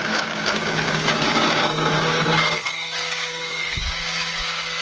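Small electric motor spinning a plastic propeller with a steady hum, while the fan cart rolls away across a wooden tabletop. The rolling and air noise falls away after about three seconds, leaving the hum, with a single knock about four seconds in.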